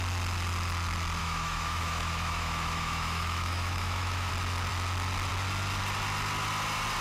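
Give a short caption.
A motorcycle at track speed, heard through wind noise on the camera microphone mounted low by the front wheel.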